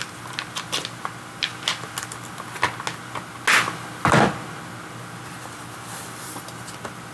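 Light, scattered clicks and taps of paper and small craft supplies being handled on a desk, with two louder sharp clicks about three and a half seconds in, after which it goes quiet.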